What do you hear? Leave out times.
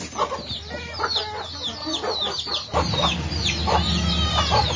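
A flock of free-range chickens clucking, with chicks peeping in many short, high chirps.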